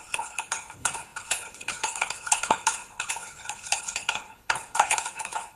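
Metal spoon stirring a flour-and-oil paste in a stainless steel bowl: quiet, irregular clicks and scrapes of the spoon against the steel.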